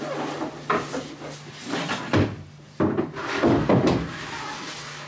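A white shelving unit being bumped and scraped as it is pushed into a closet: sharp knocks at the start and about a second in, then a cluster of bumps and scrapes around three to four seconds in.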